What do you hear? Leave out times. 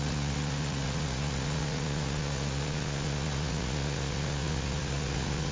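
Steady electrical hum with an even hiss, unchanging throughout: background noise from the transfer of a silent 8mm film, with no sound recorded from the scene itself.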